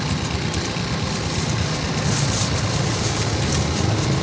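Small electric desk fan running steadily, blowing on a charcoal grill: a low hum under an even hiss.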